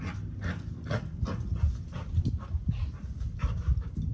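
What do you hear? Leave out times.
A bully-breed dog panting hard, in a run of quick breathy puffs.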